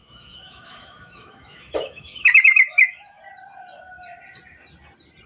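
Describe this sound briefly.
Yellow-vented bulbul (trucukan) calling.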